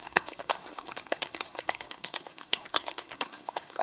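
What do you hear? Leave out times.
Small water-filled plastic fruit shapes squeezed and rubbed between the fingertips close to the microphone, giving a dense, irregular patter of soft clicks and crinkles.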